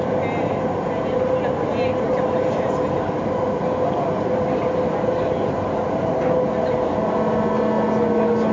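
BART train running along the line, heard from inside the car: a steady rumble of wheels on rail with a constant whine from the propulsion system. About seven seconds in, a new lower tone joins, and the whine begins to drop in pitch.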